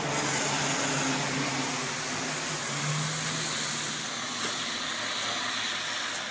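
A van's engine running with a steady low hum over a broad hiss, slowly fading as the van moves off along the road.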